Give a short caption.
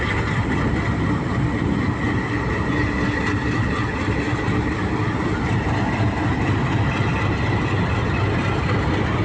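Indian Railways diesel locomotive engines running loud and steady as the locomotives roll slowly past.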